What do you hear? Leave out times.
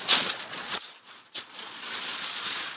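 Tyvek housewrap sheeting crinkling and rustling as it is handled and spread, rising and falling in loudness, with a few sharp clicks.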